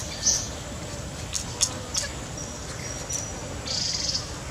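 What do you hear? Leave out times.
A kitchen knife cutting through crisp green vegetable stalks held in the hand.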